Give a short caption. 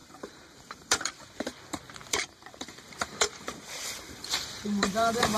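Sugarcane stalks being chopped with a hand blade against a wooden log.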